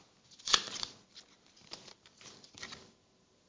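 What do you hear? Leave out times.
Trading cards being handled: quiet, scattered rustles and slides of card stock against card stock.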